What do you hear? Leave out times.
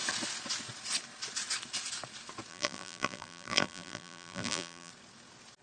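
Chicken sizzling in gravy in a stainless-steel frying pan while it is stirred and turned.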